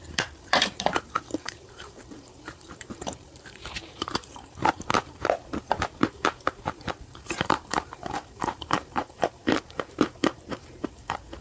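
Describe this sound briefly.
Close-miked crunching and chewing of baked clay pot pieces coated with multani mitti (Fuller's earth): a long run of sharp, crisp crunches.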